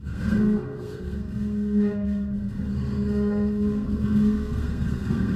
Sound effects > Other
Raw Industrial Recordings-Scratching Metal 004
Audio recorded by me. Field recording equipment: Tascam Portacapture x8 and microphone: RØDE NTG5. Raw recording file, basic editing in Reaper 7.